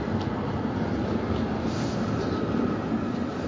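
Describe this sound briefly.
City trams running on street track.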